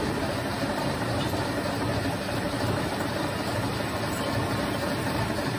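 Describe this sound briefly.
Metal lathe running, turning a steel pin while the cutting tool takes a cut: a steady machine drone with cutting noise.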